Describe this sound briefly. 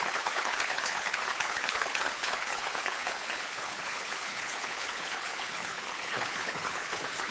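A large audience applauding.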